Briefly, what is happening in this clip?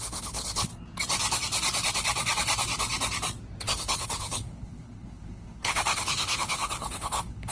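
A hand nail file scraping back and forth across long artificial nails, in a series of rasping strokes with short pauses between them.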